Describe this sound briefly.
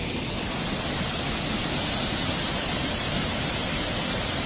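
Steady rush of water from the Ouzoud waterfalls pouring into their plunge pool.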